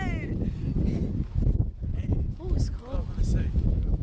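Excited voices of a group of women: a high falling exclamation or laugh right at the start, then scattered indistinct chatter over a steady low rumble.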